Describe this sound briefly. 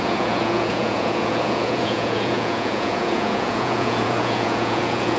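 Steady hum and hiss of an MTR subway platform, with a train standing at the platform screen doors.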